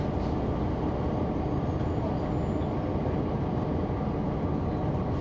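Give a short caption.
Caterpillar C9 ACERT diesel engine of a 2004 Neoplan AN459 articulated bus, heard from the rear seats with the ride's rumble and rattles.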